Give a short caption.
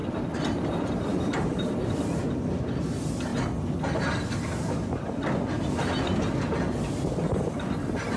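A narrow-gauge steam locomotive and tender rolling slowly over the rails, a steady rumble with irregular clanks and clicks from the running gear and rail joints.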